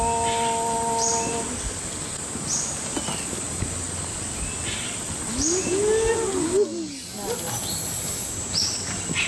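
Rainforest ambience: a steady high insect buzz with short high chirps repeating about every second and a half. A low steady hum stops about one and a half seconds in, and a few rising-and-falling calls come about five and a half seconds in.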